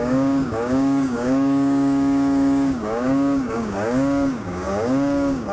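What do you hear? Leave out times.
Polaris RMK snowmobile's two-stroke engine revving up and down again and again as the throttle is worked to climb through deep snow.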